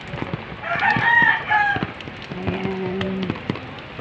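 A rooster crows once, a call of about a second, over steady rain with drops tapping on an umbrella. A lower, steady tone follows for about a second.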